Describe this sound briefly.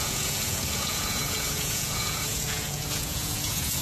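Water from a hose spraying over spinning reels and fishing rods to rinse the salt water off them: a steady hiss of spray with louder splashing now and then.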